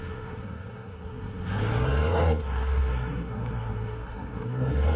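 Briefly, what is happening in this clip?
Mini Cooper R56's 1.6-litre four-cylinder with an FSW cat-back exhaust, heard through the open boot while driving.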